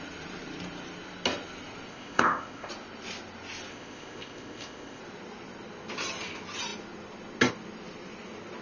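Stainless-steel kitchenware clinking and clanking as cups and dishes are handled at a steel dish rack: several separate strikes. The loudest comes about two and a half seconds in with a short ring, and a sharp knock comes near the end.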